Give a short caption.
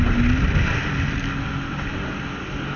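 Sea-Doo jet ski's engine running at speed, with water spray and wind rushing over the camera.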